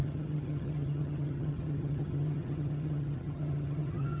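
Steady, loud roar of a Boeing 747-400's Pratt & Whitney PW4000 turbofans and airflow heard inside the cabin during the climb after takeoff, a deep, even rumble.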